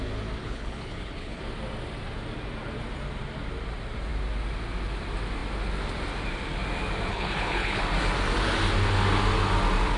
Night outside the convenience store, Late night street, Traffic sound, Seafood Restaurant Vendor, Truck unloading
Binaural recordings, Sony PCM D100+ Soundman OKM II
Donggang Township, Pingtung County, Taiwan